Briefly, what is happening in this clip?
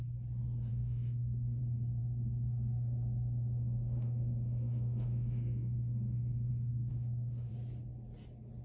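A steady low hum with a few light clicks scattered over it.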